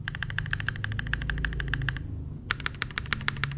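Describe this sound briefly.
Fast typing on an F1-8X mechanical keyboard with an FR4 plate, lubed Zaku switches, GMK Modo 2 keycaps, and tape and PE foam mods.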